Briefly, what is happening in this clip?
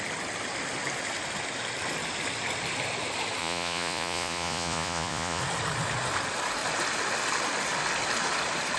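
River water rushing steadily over riffles and rocks.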